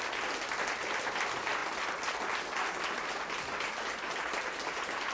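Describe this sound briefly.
Audience applauding steadily in a lecture hall, dense clapping from many hands.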